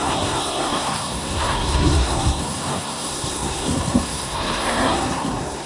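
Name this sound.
torch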